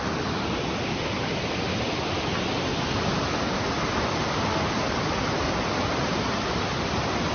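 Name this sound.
river rapids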